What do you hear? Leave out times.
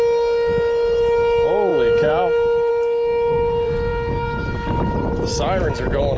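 A steady whining tone with several overtones holds at one pitch throughout, over a low rumbling noise.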